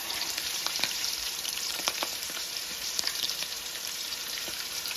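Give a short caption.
A fresh batch of lightly floured chicken pieces frying in hot oil.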